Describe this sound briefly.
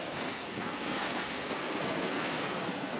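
Water rushing and splashing along a sailboat's hull as it moves, with wind buffeting the microphone, in a steady wash with gentle surges.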